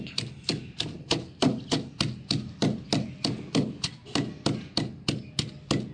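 Wooden pestle pounding fresh mint leaves and crushed dried pomegranate seeds in a stone mortar, grinding them for chutney. It makes a steady rhythm of knocks, about three strikes a second.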